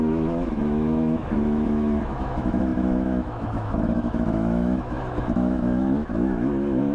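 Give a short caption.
Dirt bike engine running under load on a trail ride, its pitch rising and falling with the throttle and dropping briefly several times as the rider backs off or shifts.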